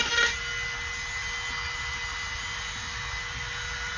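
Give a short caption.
Dremel rotary tool whining at high speed while cutting holes in a thin plastic panel.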